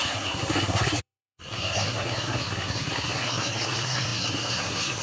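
A small engine running steadily with an even low pulse, while small birds chirp repeatedly over it. The sound cuts out completely for a moment about a second in.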